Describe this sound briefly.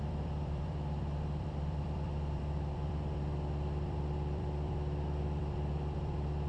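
Cessna 172's piston engine and propeller in flight, a steady drone inside the cabin.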